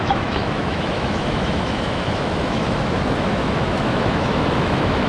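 Steady rush of ocean surf breaking on the beach, with wind rumbling on the microphone.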